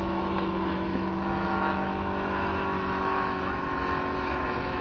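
Robart R780 seven-cylinder radial engine of a scale model Fairchild PT-23 running steadily in flight, holding an even pitch.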